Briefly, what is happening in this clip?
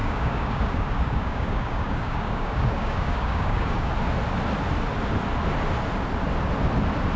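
Water rushing and an inner tube rumbling down the inside of an enclosed water-slide tube: a loud, steady rushing noise.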